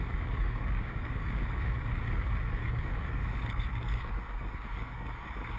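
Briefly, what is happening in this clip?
Wind rushing over the microphone of a camera on a paraglider's harness in flight: a steady rushing noise.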